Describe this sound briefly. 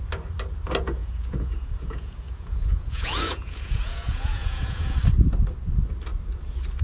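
Small cordless electric screwdriver unscrewing a windscreen mounting screw.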